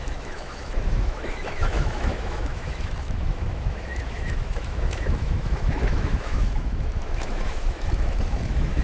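Wind buffeting the microphone with a heavy low rumble, over waves washing against jetty rocks.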